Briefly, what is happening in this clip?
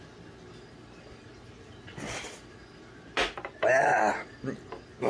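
A man reacting to a shot of strong herbal liquor burning on the way down.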